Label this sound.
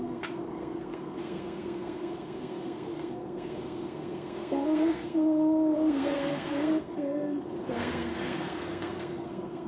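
hiss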